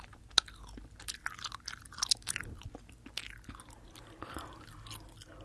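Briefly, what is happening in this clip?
Close, wet chewing of Fini sour sugar-coated gummy worms into a binaural microphone: sticky mouth clicks, smacks and light crunches of the sugar coating.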